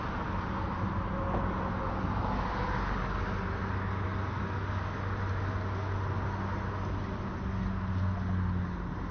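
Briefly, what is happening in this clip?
Steady road-traffic noise from cars passing on a bridge, the engine hum swelling and fading as vehicles go by.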